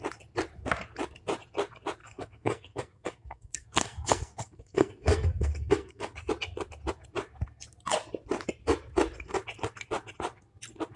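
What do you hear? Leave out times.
Close-miked eating: a person chewing and biting food, with many quick crisp crunches at an irregular pace and a few heavier low thuds along the way.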